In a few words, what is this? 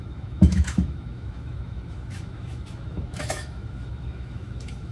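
metal bowl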